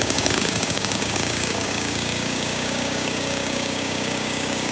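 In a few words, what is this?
snowblower engine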